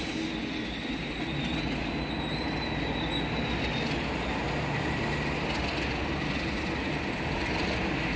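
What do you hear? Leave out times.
Class 37 diesel locomotive, its English Electric V12 engine running as it hauls a test train past.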